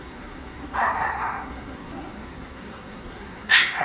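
Husky puppy giving two short barks, one about a second in and a sharper one near the end.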